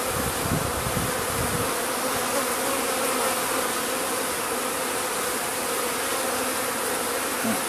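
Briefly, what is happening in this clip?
Honeybee colony buzzing from an opened nuc box: many bees together making a steady hum.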